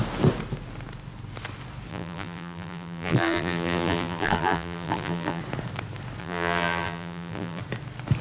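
Two people's short breathy laughs and exhales, the loudest a burst about three seconds in and others coming at intervals, with a few small clicks between them.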